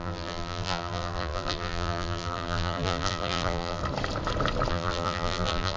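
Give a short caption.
Creamy tom yum soup simmering in a stainless steel pot, bubbling and popping steadily as a ladle is moved through it.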